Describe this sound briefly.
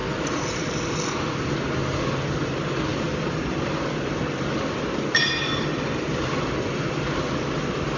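Vertical milling machine running, its disc cutter slotting steel under flowing coolant.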